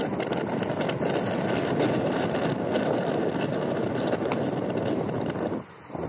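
Strong wind buffeting the microphone, a loud rumble that drops out briefly about five and a half seconds in, over the wash of waves breaking on the shore.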